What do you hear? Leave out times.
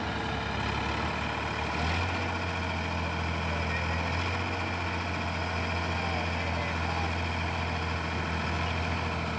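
Sonalika DI 750 tractor's diesel engine running while it drags a loaded tipping trolley over rough sandy ground, with scattered knocks and rattles.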